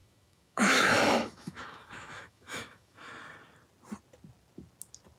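A man's heavy breathing from exertion. About half a second in he lets out one loud exhale, then takes several shorter, fainter breaths, with a few small clicks near the end.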